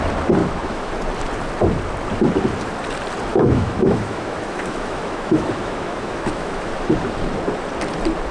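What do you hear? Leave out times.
Rushing river water through rapids, with wind gusting on the microphone.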